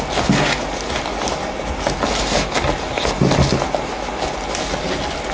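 Fresh green leaf rustling and crinkling as it is folded tightly around a portion of cooked rice, with light taps and knocks of hands and the packet on a wooden table.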